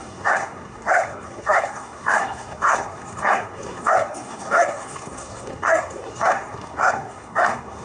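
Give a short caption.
Protection dog barking at a helper hidden in the blind during the bark-and-hold exercise.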